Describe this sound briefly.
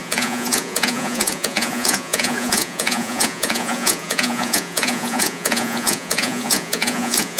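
Automatic pot labeling line running at 5000 pots per hour, feeding nested plastic plant pots from a stack.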